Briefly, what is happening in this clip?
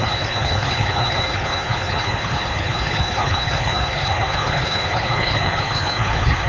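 Far-off jet engines of a Boeing 767-300ER, General Electric CF6-80C2 turbofans, running steadily on the runway.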